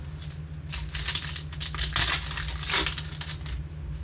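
The wrapper of a 2019 Sage Hit football card pack crinkling as it is torn open by hand, with the loudest rip about three seconds in.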